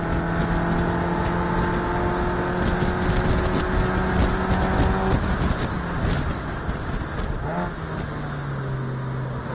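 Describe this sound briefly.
Race car engine heard from inside the stripped cockpit, over road and wind noise.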